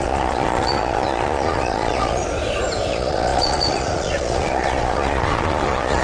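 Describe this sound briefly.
Open-air ambience: a steady wind rush.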